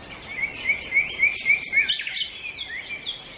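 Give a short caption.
Many birds chirping and calling at once, a dense run of short chirps and trills. A low rumble comes and goes underneath.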